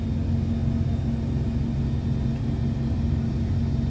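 Steady low machinery hum from a tanker during cargo operations, the drone of its pumps and generators running without change.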